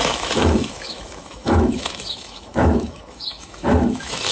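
Water pump pressurizing a newly plumbed filter system, water and air coming through in four regular pulses about a second apart as the air is purged from the lines.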